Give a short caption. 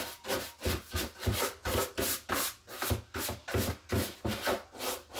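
Stiff-bristled hand brush scrubbing a plastic cat-litter scoop and the plastic litter tray in quick, rhythmic back-and-forth strokes.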